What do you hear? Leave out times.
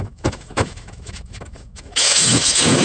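A handheld power cutting tool slicing through the steel roof pillars of a 1953 Chevy truck cab to chop the top.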